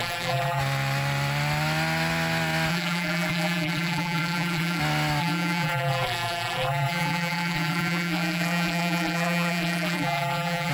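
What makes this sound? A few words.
chainsaw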